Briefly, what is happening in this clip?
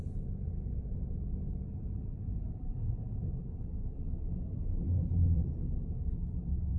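Steady low engine and road rumble inside the cab of a moving turbo-diesel Ram 2500 pickup.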